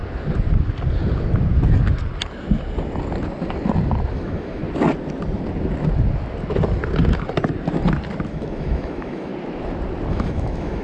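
Wind buffeting the microphone over the steady rush of a fast, high river, with scuffs and a few sharp clicks of shoes on rock, clearest about two and four and a half seconds in.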